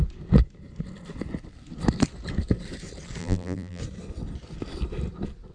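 Irregular knocks, thumps and scrapes from a paintball player crouching and moving through deep snow: handling noise on the body-worn camera, with crunching snow underfoot.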